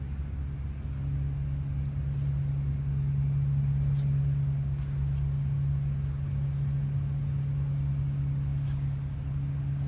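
A steady low mechanical hum, like an engine running, that grows a little louder about a second in, with a few faint clicks over it.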